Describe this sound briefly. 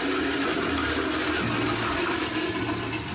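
Toilet flushing from a cistern mounted high on the wall.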